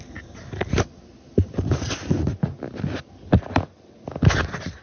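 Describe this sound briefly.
Irregular rustling, scraping and sharp knocks of a phone being handled and moved while filming.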